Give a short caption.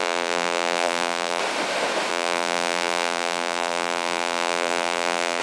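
River water rushing through a small whitewater rapid and standing wave: a steady, even rush of churning water.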